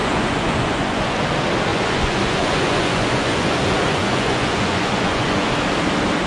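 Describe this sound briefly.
River water rushing over a rocky, stair-stepping rapid, a steady, even rush of whitewater.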